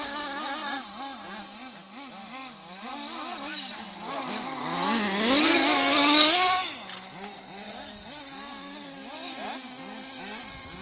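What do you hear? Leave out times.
Several small combustion-engined radio-controlled cars racing, their high-pitched engines rising and falling as they rev, overlapping one another.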